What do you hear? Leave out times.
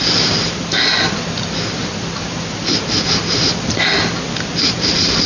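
A person's soft breathy sounds.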